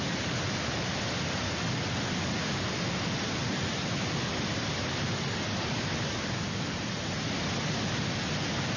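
Steady, loud rush of a muddy flash flood, a landslide-driven torrent of water and debris pouring down a hillside.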